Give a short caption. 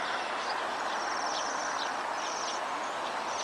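A flock of Bohemian waxwings in a birch calling continuously, many birds at once giving their high, ringing trills.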